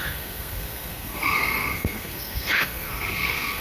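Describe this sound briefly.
Wild birds calling across a lake.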